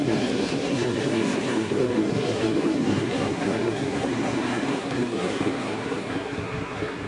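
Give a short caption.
A regional electric train passes.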